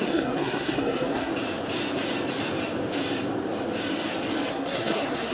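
Storm wind and heavy seas heard from aboard a ship: a steady rumbling noise with a flickering hiss above it.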